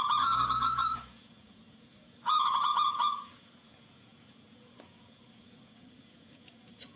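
Zebra dove (perkutut) cooing: two rapid, trilling phrases, one at the start lasting over a second and another about two seconds in.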